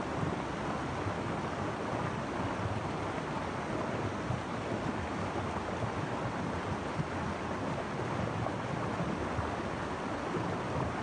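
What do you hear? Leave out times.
Shallow rocky mountain stream rushing and splashing over boulders and pebbles, a steady rushing of water.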